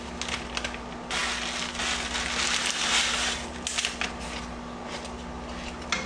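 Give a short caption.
A plastic slotted spoon stirring and scraping a thick cheese sauce in a nonstick saucepan, with occasional light knocks against the pan.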